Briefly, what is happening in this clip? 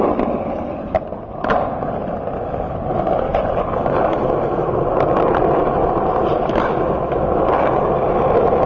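Skateboard wheels rolling over rough street pavement.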